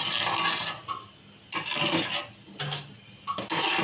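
Metal spoon stirring sugar into milk in a saucepan, scraping and clinking against the pan. The stirring stops for about two and a half seconds in the middle, leaving a few isolated clicks, then starts again near the end.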